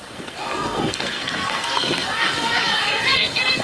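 Several spectators shouting and cheering at once, high overlapping voices with no clear words. The shouts start about a second in and grow louder and more crowded toward the end.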